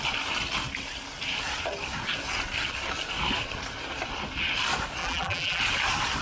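Mountain bike tyres rolling through wet mud and puddles, with crackling spatter and splashing, louder about four and a half seconds in.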